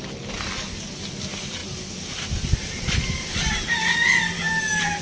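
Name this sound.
rooster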